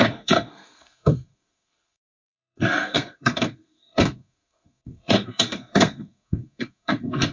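Open-ended spanner clicking and knocking against a bronze bolt on a Blakes seacock's top plate as the bolt is worked down in short turns, a scattered series of light metal clicks that come thicker in the second half. The bolt is stiff to turn because dirt was left in the female thread.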